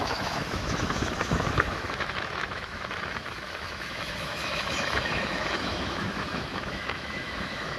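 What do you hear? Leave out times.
Freight cars of a long mixed freight train rolling past, a steady rumble and clatter of steel wheels on the rails with scattered clicks.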